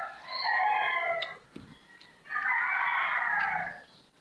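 A rooster crowing: one crow trailing off in the first second and a second, longer crow from about two and a half seconds in, with a single light click between them.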